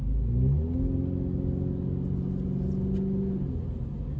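Car engine accelerating, heard from inside the cabin: its pitch rises over the first second, holds steady, then drops away after about three and a half seconds as the throttle eases, over a steady low road rumble.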